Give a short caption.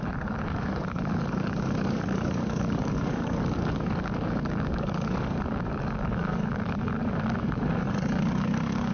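Briggs & Stratton LO206 single-cylinder four-stroke kart engine running under racing load, heard onboard. Its note swells and eases as the kart goes through the corners.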